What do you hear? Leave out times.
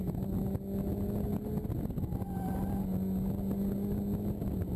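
Honda S2000 AP1's high-revving 2.0-litre four-cylinder engine at full effort through an autocross course, heard from inside the open cockpit. Its pitch rises and falls repeatedly with throttle and gear changes, over a heavy rush of air and road noise.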